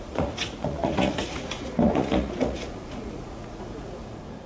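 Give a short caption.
A cat shuffling and pawing inside a cardboard box: a scatter of light scrapes and knocks on the cardboard.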